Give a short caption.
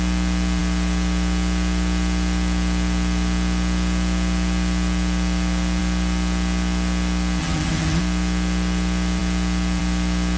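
Steady electrical hum with a layer of hiss, unchanging throughout: the noise floor of a silent archival film transfer, with no sound from the aircraft on screen.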